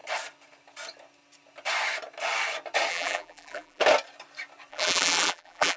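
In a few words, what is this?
air hammer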